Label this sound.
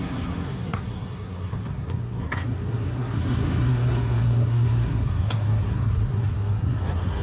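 road traffic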